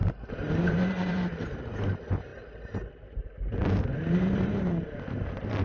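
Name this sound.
clearing saw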